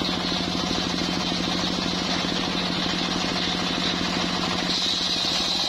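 Small stationary diesel engine running a table circular saw, with a steady fast chugging beat. About four and a half seconds in, the blade bites into the teak log and a higher-pitched cutting hiss joins as the engine takes the load.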